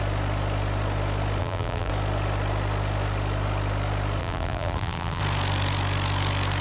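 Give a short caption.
Mini forestry forwarder's engine running steadily as its hydraulic crane loads logs.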